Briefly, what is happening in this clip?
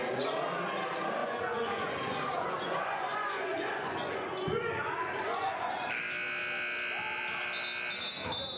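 Basketball dribbling and bouncing on a hardwood court in a large, echoing gym, with indistinct voices of players and spectators.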